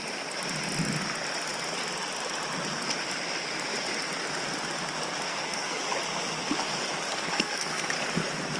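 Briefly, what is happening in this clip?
Steady rush of water from a pump jet spraying across the pond surface.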